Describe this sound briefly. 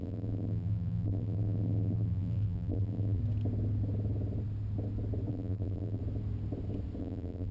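A low, steady mechanical hum made of several tones.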